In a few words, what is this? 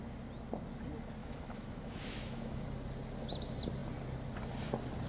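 dog whistle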